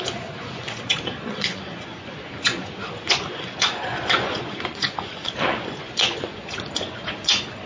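Close-up eating by hand: fingers squishing rice into wet chicken curry, and wet chewing with sharp, irregular mouth clicks and smacks, the loudest a little after the middle.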